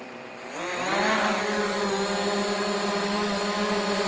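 DJI Mavic Pro quadcopter lifting off. Its four propellers spin up about a second in, the pitch rising, then settle into a steady hover hum.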